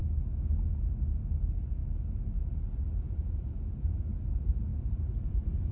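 Steady low rumble of an MG Hector SUV on the move: road and wind noise, with no clear engine note above it.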